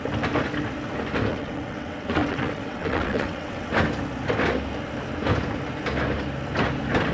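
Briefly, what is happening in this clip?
Komatsu wheeled excavator's diesel engine running steadily under hydraulic load, its pitch shifting a few times as the arm and swing work.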